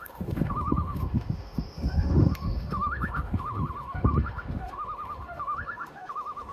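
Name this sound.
bird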